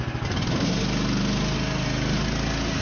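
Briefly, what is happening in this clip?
Woodland Mills HM130MAX bandsaw mill running under power as its blade cuts a large fir log, a steady engine sound whose note shifts several times. The mill is dragging like a car with the emergency brake half on, a sign that something is wrong with it.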